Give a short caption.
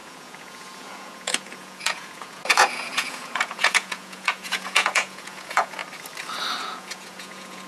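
Irregular light clicks and taps of hard plastic model-kit parts, the fuselage halves of a 1/72 SR-71 kit, being handled and pressed together by hand.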